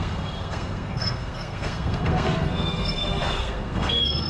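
Busy street traffic: motor scooter and motorbike engines running close by over a steady low rumble, with short high-pitched squeals now and then.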